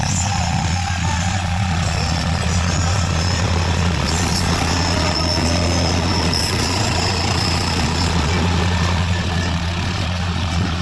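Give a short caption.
Mahindra Yuvo 575 DI 4x4 tractor's four-cylinder diesel engine running steadily under load as it pulls a round baler through straw windrows, with the rattle of the baler's working parts behind it.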